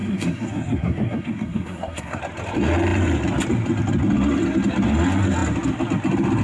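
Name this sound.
outboard motor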